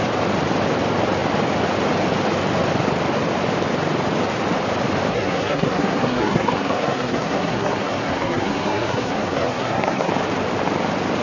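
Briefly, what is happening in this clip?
Lockheed P-38F Lightning's twin liquid-cooled Allison V-1710 V-12 engines running on the ground with their propellers turning, a steady rushing drone.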